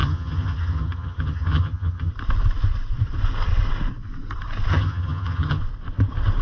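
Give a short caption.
Skis scraping and hissing over firm, bumpy snow, swelling with each turn, with short knocks over the bumps. Wind buffets the microphone throughout as a low rumble.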